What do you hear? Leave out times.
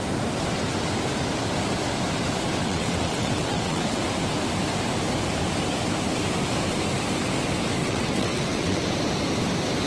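Creek water rushing loudly and steadily down small falls and chutes over rock ledges.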